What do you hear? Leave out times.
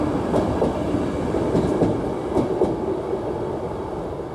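České dráhy express passenger coaches rolling along the track, wheels clicking over the rail joints.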